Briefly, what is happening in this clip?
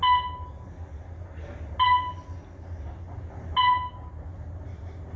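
Otis traction elevator car travelling upward with a steady low hum.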